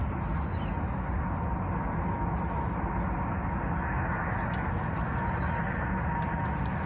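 Young chickens, Barred Plymouth Rock pullets about ten weeks old, peeping softly now and then over a steady background rush.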